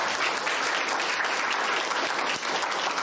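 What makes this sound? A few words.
applause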